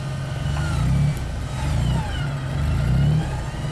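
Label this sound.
jeep engine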